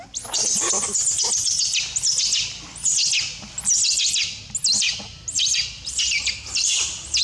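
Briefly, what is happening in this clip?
A macaque screaming.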